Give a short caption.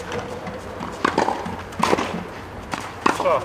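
Tennis rally on a clay court.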